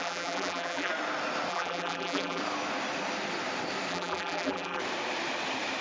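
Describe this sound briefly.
A KTT double-deck through train running through a station platform at speed without stopping: a loud, steady rumble and rush of wheels on rails.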